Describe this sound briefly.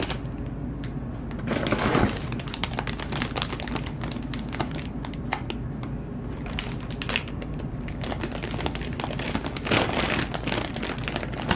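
Clear cellophane bread bags crinkling and rustling in irregular bursts as the pastries inside them are handled and set down.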